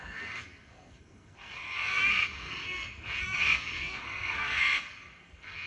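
Birds calling: a faint call near the start, then four louder calls in a row, each just under a second long, from about one and a half seconds in.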